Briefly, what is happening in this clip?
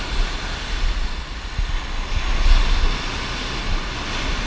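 Surf breaking and washing up the shore, with wind buffeting the microphone in a low rumble.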